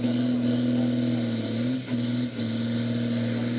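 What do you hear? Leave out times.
A tractor-pulling competition vehicle's engine running hard and continuously.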